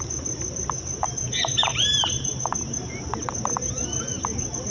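Small birds chirping in short arched notes, busiest about two seconds in, over a steady high-pitched insect drone.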